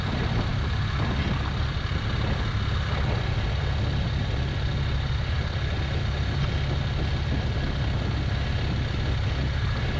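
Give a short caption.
Motorcycle engine running steadily at cruising speed, heard together with wind rush on an onboard camera.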